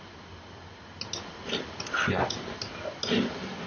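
Several sharp computer mouse clicks, a few in quick pairs, as colours are picked in a drawing program.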